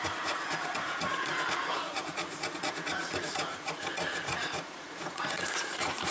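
A small metal tool scraping green solder mask off the copper traces of a circuit board, in rapid short strokes several a second. The strokes stop briefly about four and a half seconds in, then resume a little louder.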